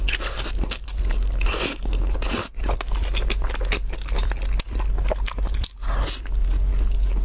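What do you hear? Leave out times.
Close-miked biting and chewing of a griddled flatbread wrap with a meat filling: wet, crackly mouth sounds with many small clicks, pausing briefly a few times, over a steady low hum.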